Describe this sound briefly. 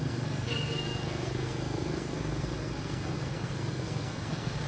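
A steady low hum, like a distant engine, runs throughout.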